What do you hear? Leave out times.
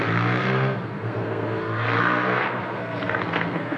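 Motocross bikes revving hard, their engines rising in pitch and falling back several times over.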